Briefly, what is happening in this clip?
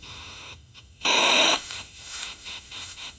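Small portable radio speaker sweeping through stations as a ghost-hunting spirit box: steady static hiss with a fast, regular choppy pattern, broken by short bursts of sound.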